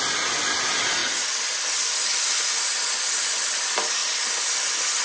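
Dyson Supersonic hair dryer blowing steadily on its highest heat and airflow settings: an even rushing hiss of air.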